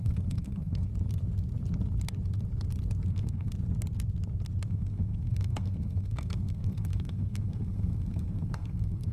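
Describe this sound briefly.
Wood fire burning in a fireplace: a steady low rumble of the flames under frequent, irregular sharp crackles and pops from the burning logs.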